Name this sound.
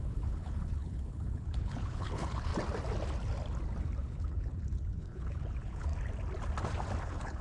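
waves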